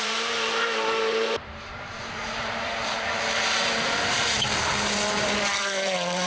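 Toyota GR Yaris Rally1's turbocharged 1.6-litre four-cylinder engine at full throttle on gravel, with the hiss of tyres on loose gravel. The engine holds a steady high note for about two seconds, then cuts abruptly to another pass where the note climbs and grows louder as the car approaches and goes by close.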